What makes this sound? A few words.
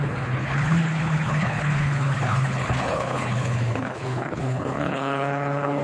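race car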